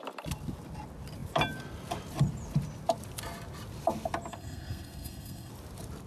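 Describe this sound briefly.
Scattered metallic clicks and knocks as a rear brake caliper is handled and fitted over its pads and disc.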